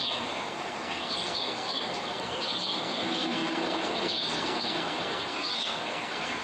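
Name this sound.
birds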